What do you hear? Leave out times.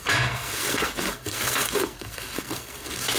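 Hands squishing and pressing slime, making a dense run of small crackling and popping clicks.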